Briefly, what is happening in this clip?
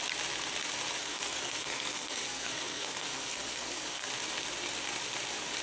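Salmon patties sizzling in coconut oil on an electric griddle: a steady frying hiss dotted with small pops and crackles.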